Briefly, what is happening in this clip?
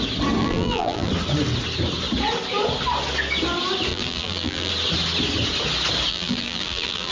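A large flock of young pullets calling continuously, a dense chorus of high-pitched peeps and clucks.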